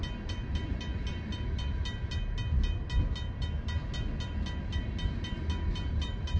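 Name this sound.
freight train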